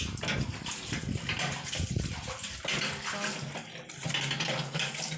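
Large aluminium cooking pots being washed by hand: the metal scraping and knocking as a pot is scrubbed and turned, with water splashing.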